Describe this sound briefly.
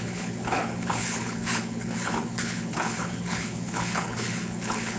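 A flat spatula pressing and scraping a chapati frying in butter on a flat pan, with irregular scrapes and taps over a steady low hum.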